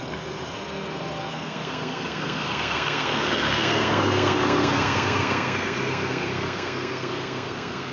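A motor vehicle passing by: its engine and road noise swell to a peak about halfway through and then fade away, the pitch falling slightly as it goes. A thin high whistle sounds briefly at the start.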